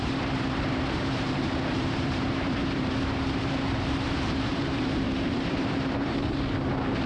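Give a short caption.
Benelli TNT 25's single-cylinder engine running at a steady cruise.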